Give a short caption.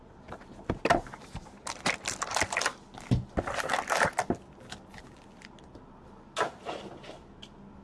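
Trading-card hobby box being opened and its shiny wrapped packs pulled out and set down on a desk mat.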